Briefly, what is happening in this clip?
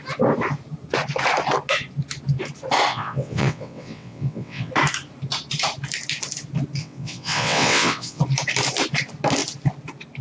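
Cardboard shipping cases being handled: scattered knocks and taps as the boxes are lifted and set down.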